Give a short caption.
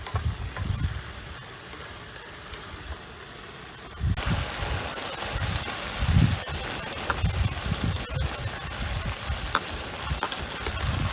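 Sliced green banana and chili stir-frying in a frying pan.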